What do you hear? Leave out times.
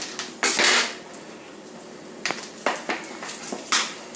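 Sticky tape being slit with a knife and peeled off a thin plastic deli tub, with the tub crackling as it is handled: a run of short, sharp rips and crackles at irregular intervals.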